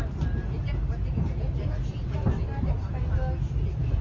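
Steady low rumble of a moving passenger train, heard from inside the coach, with people talking over it.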